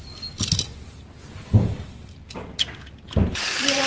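A few light clicks and knocks of plastic toy train coaches being handled and coupled back onto the track. About three and a half seconds in, a steady hissing whir sets in as the battery-operated toy train runs along its plastic track.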